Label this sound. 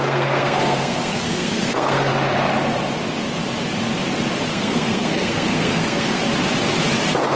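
gunshots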